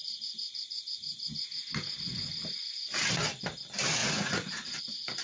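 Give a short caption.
Insects chirping steadily in a fast, even pulse.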